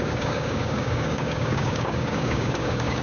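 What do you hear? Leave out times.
Old truck's engine running steadily under way, heard from inside the cab.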